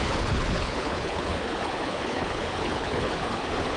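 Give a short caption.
Fast-flowing creek water rushing steadily, with the river running high.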